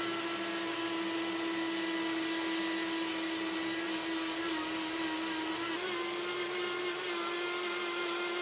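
Electric mixer grinder running steadily with a high motor whine while it churns cultured cream with cold water into butter. Its pitch shifts slightly twice. The sound of the mixer is the cue for when the butter has separated from the buttermilk.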